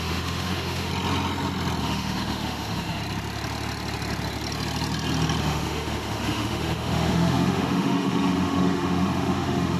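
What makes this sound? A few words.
tractor engine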